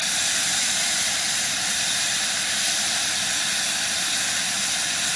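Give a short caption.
Twin-turbine Eurocopter Dauphin helicopter running on the ground with its rotor turning: a steady, loud turbine whine and rush of rotor noise.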